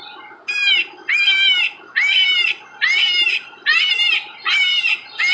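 An animal calling in a steady series of harsh, nasal calls, about seven of them, one every second or so, starting about half a second in, with faint quick chatter before them.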